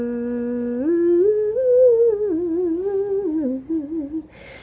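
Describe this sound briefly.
A person humming.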